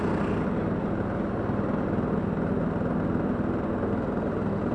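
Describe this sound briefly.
Husqvarna LTH 174 lawn tractor's petrol engine running steadily while driving and pulling a flail mower through grass.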